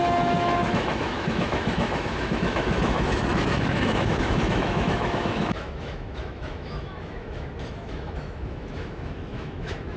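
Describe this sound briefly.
Passing passenger train.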